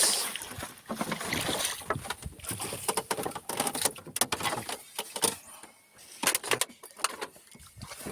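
A hooked snapper splashing at the water's surface beside a wooden boat as it is reeled in and netted, with a loud splash at the very start followed by irregular splashes and knocks.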